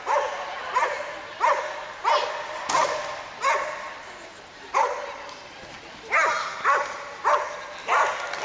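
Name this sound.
dog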